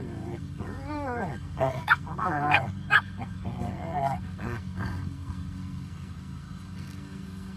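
Dogs playing rough, with a run of drawn-out, rising-and-falling whining howls and a couple of sharp higher yips in the first half. After that the calls thin out, leaving a steady low hum underneath.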